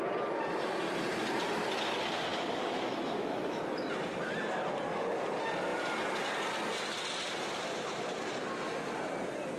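Steady rumble and rattle of a ride train running on its track, wheels on rails.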